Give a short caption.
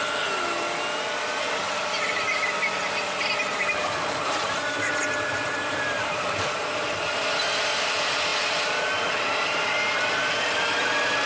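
A bus heard from inside, driving along the O-Bahn concrete guided busway. It makes a steady running noise, with a whine that glides up and down in pitch as the bus speeds up and settles.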